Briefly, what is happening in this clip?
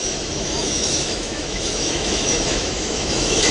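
New York City subway R211A train heard from aboard while running: a steady rumble of wheels on rail.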